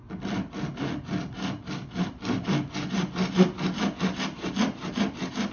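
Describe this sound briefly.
Handsaw cutting a slot into 3-inch Schedule 40 ABS plastic pipe with quick, even back-and-forth strokes.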